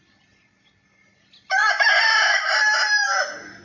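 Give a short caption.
Rooster crowing.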